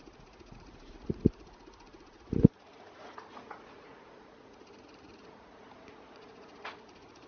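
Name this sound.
knocks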